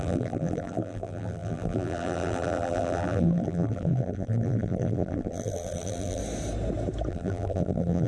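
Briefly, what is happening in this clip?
Scuba regulator breathing picked up underwater.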